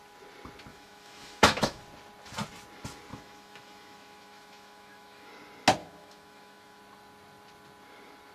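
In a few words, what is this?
knocks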